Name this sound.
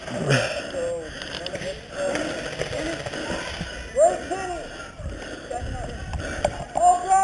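airsoft gun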